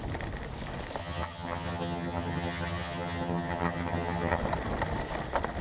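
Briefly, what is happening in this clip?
Mountain bike rolling along a dirt trail covered in dry leaves: steady tyre rumble and leaf crunch, with frequent small clicks and rattles from the bike.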